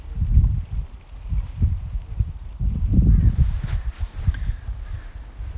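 Wind buffeting the phone's microphone in irregular low gusts, with a fainter outdoor hiss rising in about halfway through.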